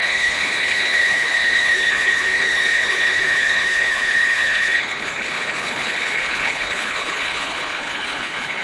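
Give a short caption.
JAY JMB23 magnetic base drilling machine running under load as its drill bit cuts into a metal plate.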